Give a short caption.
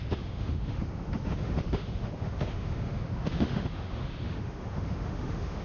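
Wind buffeting the microphone of a bike-mounted camera on a recumbent bicycle coasting fast downhill: a loud, steady low rumble of rushing air, with a few scattered light knocks.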